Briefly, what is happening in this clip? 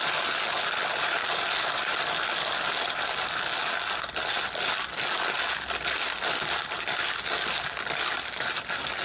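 Thin plastic bag worn over a hand crinkling continuously as it tosses seasoned pickled radish pieces in a bowl.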